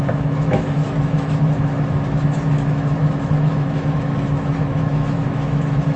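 Shrimp cooking in sauce in a frying pan, sizzling as it is turned with metal tongs and a spatula, with a few light clicks of the utensils against the pan. A steady low mechanical hum runs underneath.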